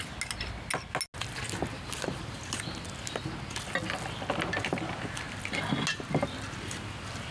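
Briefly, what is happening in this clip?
Metal spoon clinking and scraping against a stainless steel bowl while mixing spring roll filling of shredded carrot, bean sprouts and ground pork, in irregular scattered clicks with short scrapes.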